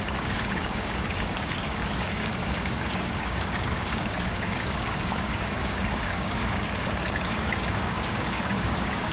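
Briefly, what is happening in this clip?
Water of an artificial backyard stream running steadily in a continuous trickle.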